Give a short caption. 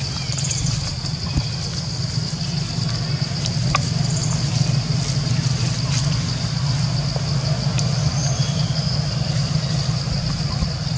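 Steady outdoor background: a continuous high-pitched drone over a low rumble, with a few short faint chirps and sharp clicks.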